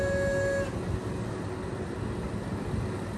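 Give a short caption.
Scania P380 vacuum excavator truck running.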